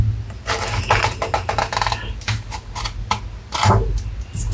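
Pages of a hardbound book being flipped by hand: a faint run of quick paper flicks and taps, with a louder flick about four seconds in.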